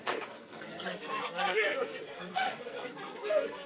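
Voices calling out and chattering across an outdoor football pitch, with one sharp knock just after the start.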